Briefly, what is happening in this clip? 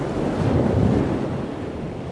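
Small waves washing in shallow sea water, swelling and easing, with wind buffeting the microphone.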